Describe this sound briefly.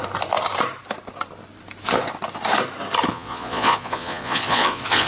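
Handling and opening a small cardboard toy box, with scattered taps and clicks.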